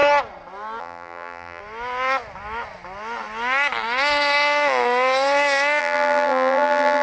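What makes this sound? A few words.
snowmobile engine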